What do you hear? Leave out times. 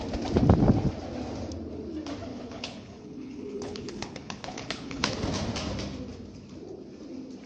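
Many Lahore pigeons cooing together, with many short clicks throughout.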